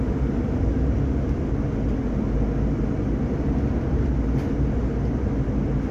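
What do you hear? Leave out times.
Solaris Urbino 12 IV Hybrid city bus driving, heard from inside near the front.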